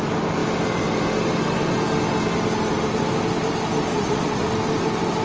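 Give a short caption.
John Deere 9600 combine running while its unloading auger pours shelled corn into a grain trailer: a steady engine and auger drone with grain rattling.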